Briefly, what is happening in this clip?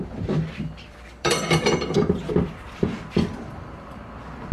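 Steel wrench clinking against the screw and frame of a C-frame bushing press as it is cranked in short strokes, forcing a bushing into a steel lower control arm as the fit gets tight.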